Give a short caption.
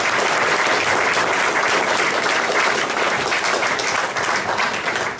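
Audience applauding.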